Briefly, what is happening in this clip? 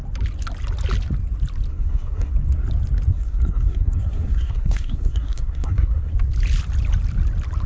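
Wind rumbling on the microphone, with scattered small clicks and rustles as a fish and fishing gear are handled in the kayak.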